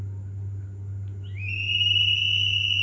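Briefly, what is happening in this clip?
A steady low hum throughout.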